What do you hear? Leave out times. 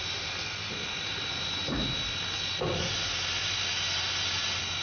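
Steady hiss of steam from RBMN 425, a 4-6-2 Pacific steam locomotive, as it turns slowly on a turntable, over a low steady hum and a thin high tone.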